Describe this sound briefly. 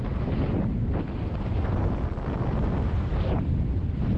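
Wind buffeting the microphone of a GoPro Hero 7 Black on a fast mountain-bike ride: a loud, rough rush with heavy low rumble that swells and eases unevenly.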